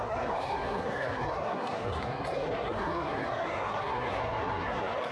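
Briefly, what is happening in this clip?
A basketball dribbling on a hardwood gym floor over the steady chatter and calls of a large crowd in the stands.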